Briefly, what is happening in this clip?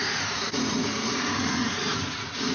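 Corded DeWalt drill spinning a homemade string brush wheel against a torched wooden carving, the bristles scrubbing the black char off the burnt wood.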